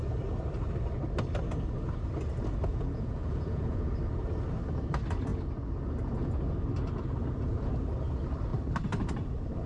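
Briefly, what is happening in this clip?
A moving vehicle running steadily, a continuous rumble with frequent irregular clicks.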